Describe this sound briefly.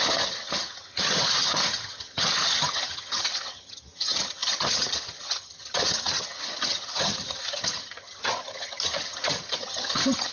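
Oil palm fronds being chopped and cut away by hand.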